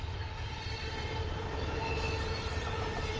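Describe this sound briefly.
Double-stack intermodal freight train's container well cars rolling past on the rails, a continuous low rumble of wheels on track.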